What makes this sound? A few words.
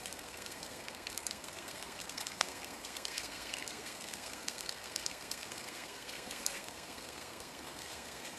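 ambience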